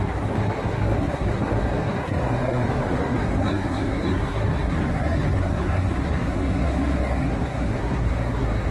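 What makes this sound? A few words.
road traffic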